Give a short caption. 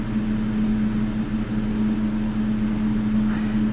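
Steady low mechanical hum with an even pitch, with a few faint clicks of tools and clay on a wooden board.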